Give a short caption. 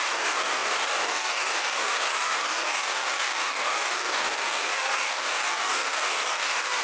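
Waterfall pouring down a rock face onto rocks and a shallow pool: a steady, even rush of water with little low rumble.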